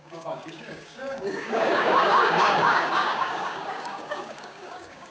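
Theatre audience laughing, a burst that swells about one and a half seconds in and dies away over the next couple of seconds, between short bits of the actors' speech.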